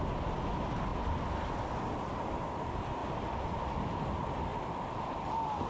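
Steady rushing of whitewater rapids close around the canoe.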